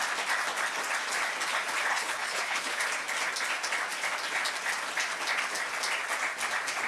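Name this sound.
applause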